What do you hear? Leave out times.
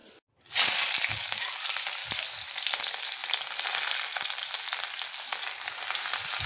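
Sliced onions sizzling and crackling in hot oil in a kadai.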